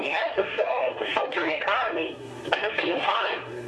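Speech only: a man talking continuously, with a steady low hum underneath.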